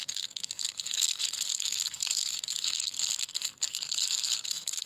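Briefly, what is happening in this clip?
Close-up handling of a plastic snack wrapper. First a run of sharp, separate taps and clicks.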